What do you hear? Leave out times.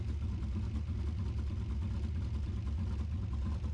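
Turbocharged 5.3-litre LS V8 with a Truck Norris camshaft idling steadily, its sound mostly deep and low.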